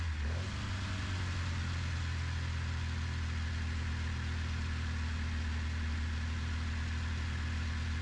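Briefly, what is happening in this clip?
Freshly built Classic Mini 1330 A-series four-cylinder engine running with a rattle from the idler gears.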